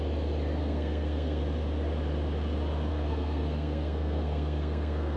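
Steady, loud, low drone of a train's machinery running at a standstill: an unchanging engine-like hum with a deep rumble underneath, starting abruptly just after an edit.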